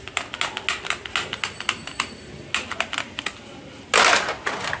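Hard plastic toy guns clicking and clacking as a toy pistol is handled over the pile: a quick, irregular run of sharp clicks for about three seconds, then one louder clatter about four seconds in.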